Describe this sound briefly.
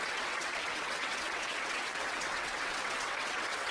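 Large concert audience applauding, a dense, steady clapping.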